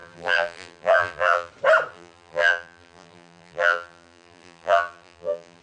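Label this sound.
dog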